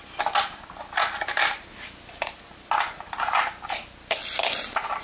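LEGO plastic parts clicking and clacking as small flower crates are set into a trailer and its side wall is closed. The clicks come irregularly, with a denser clatter a little over four seconds in.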